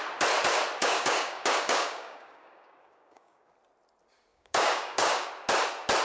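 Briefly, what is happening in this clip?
Pistol shots fired in a practical shooting (IPSC) stage.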